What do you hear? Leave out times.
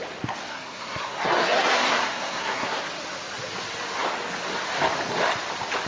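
Pool water splashing and sloshing as a polar bear plays with a floating blue plastic tank.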